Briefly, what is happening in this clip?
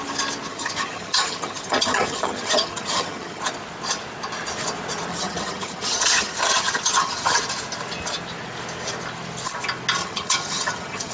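Light metallic clinks, taps and scraping as steel rear disc-brake parts of a VW Mk2 GTI (spindle, dust shield, caliper mounting bracket) are handled and fitted by hand.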